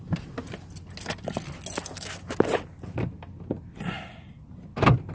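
Handling noise of a phone recording with its lens covered: irregular clicks, rubbing and knocks against the microphone, a brief hiss, then several heavy thumps near the end.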